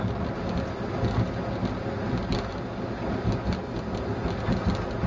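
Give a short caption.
ČD class 854 diesel railcar running at speed: the diesel engine's steady drone under the rolling noise of wheels on rails, with frequent short clicks from the track.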